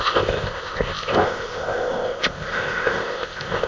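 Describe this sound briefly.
Wind buffeting the microphone in low gusts, over splashing from a hooked salmon thrashing at the water's surface beside the rocks, with scattered sharp clicks.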